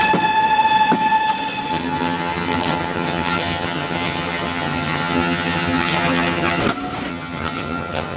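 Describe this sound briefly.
A heritage passenger train running, its wheels clattering steadily, heard from a carriage window.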